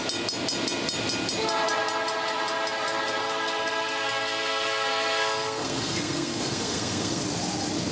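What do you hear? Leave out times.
Horn of an approaching GE C40-8M diesel freight locomotive sounding three blasts, long, shorter, long, over the train's steady running sound.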